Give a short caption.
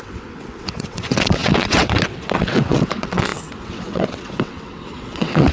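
Small toy animal figures being handled and tapped against a wooden floor and dollhouse: irregular clusters of light knocks and rustles.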